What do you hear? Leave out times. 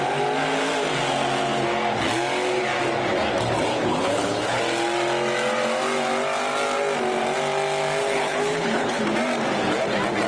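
Monster truck engine revving hard, its pitch rising and falling again and again as the throttle is worked.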